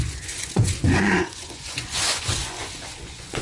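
Stiff broom bristles sweeping across a wooden plank floor in several short swishing strokes, with a single knock about half a second in.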